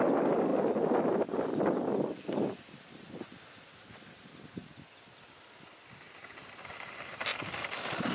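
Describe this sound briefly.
Electric RC pro mod drag car with a Velineon 3500kV brushless motor running fast on pavement.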